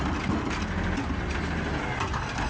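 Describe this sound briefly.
Automated side-loader garbage truck's engine revving hard to work its hydraulic lifting arm, a steady loud mechanical noise. Sharp knocks of the arm and carts come now and then.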